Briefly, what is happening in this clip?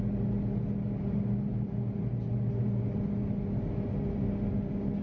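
Airbus A350 cabin noise.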